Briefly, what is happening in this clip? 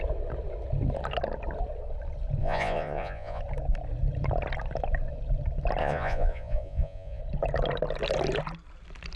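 Water gurgling and bubbling as heard by a submerged camera: a muffled, churning wash with frequent sharp bubble pops and splashes.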